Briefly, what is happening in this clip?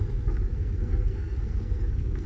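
Steady low wind rumble buffeting a camera microphone on a moving bicycle, blended with road noise.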